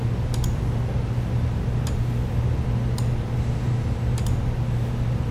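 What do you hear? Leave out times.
Computer mouse clicking.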